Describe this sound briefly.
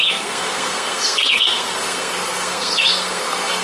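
Honeybees buzzing around open hives, a steady low hum.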